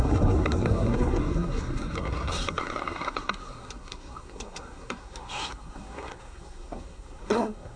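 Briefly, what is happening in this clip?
Bicycle rolling noise picked up by an action camera's built-in microphone.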